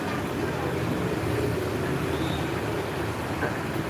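Steady background noise of road traffic, an even rumble and hiss with no distinct events.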